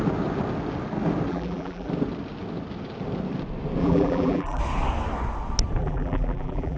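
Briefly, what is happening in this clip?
Thunder over steady rain.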